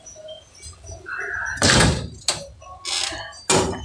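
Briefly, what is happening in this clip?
Kitchen cabinet doors being opened and shut, knocking against their frames.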